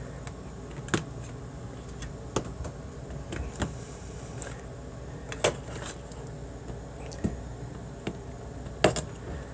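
A knife blade prying and scraping at the hub of a plastic computer cooling fan, making irregular small clicks and snaps, with three louder snaps about half a second in, midway and near the end, as the blade works at a fan that may be one of those that can't be taken apart.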